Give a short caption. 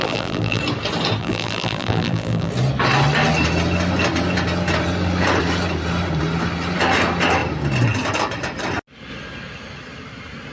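Loaded light dump trucks running and revving as they crawl over rough, rutted mud, with frequent sharp clanks and rattles.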